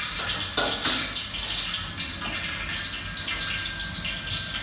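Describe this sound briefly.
Kitchen work sounds: water running and dripping.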